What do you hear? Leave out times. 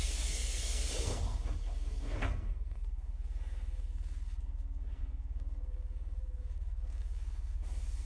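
Tobu 8000 series electric commuter train with a steady low hum from its running equipment.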